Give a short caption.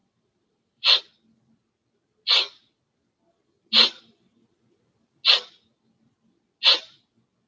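Kapalabhati (skull-shining breath).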